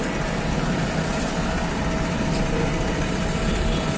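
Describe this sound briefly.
JCB 3DX backhoe loader's diesel engine running at a steady idle.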